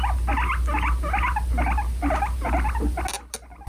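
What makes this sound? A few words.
guinea pig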